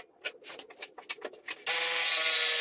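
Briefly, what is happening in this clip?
Einhell cordless jigsaw cutting plywood in two runs.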